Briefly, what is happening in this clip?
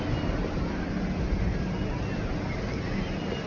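Steady rushing outdoor noise with a low, unsteady rumble and no distinct events.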